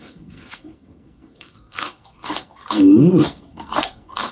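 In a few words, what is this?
chewing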